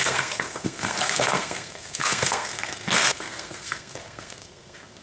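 Hands turning over raw, oiled chicken thighs in a disposable aluminium foil pan. The thin foil crinkles and flexes and the meat squishes in irregular crackling rustles, loudest about three seconds in, then dying away near the end.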